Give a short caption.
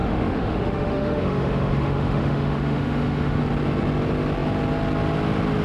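Racing car's V8 engine with individual intake stacks, heard from inside the open cockpit at speed on track. Its pitch holds steady for long stretches and rises and falls slowly as the driver works the throttle and gears, over a haze of wind and road noise.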